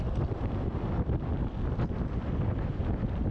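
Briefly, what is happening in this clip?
Steady wind rushing and buffeting over the microphone of a moving bike, a dense low noise with road noise underneath.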